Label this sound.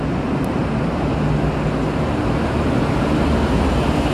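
diesel train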